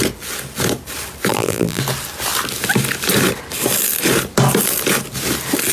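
Hands kneading and squeezing a large lump of thick green slime, giving irregular crackly, squishing bursts as it is pressed and folded.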